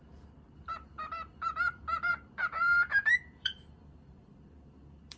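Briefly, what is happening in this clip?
Cockatiel whistling and chattering.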